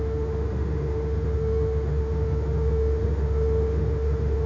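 A steady machine hum: one held mid-pitched tone over a low rumble, unchanging throughout.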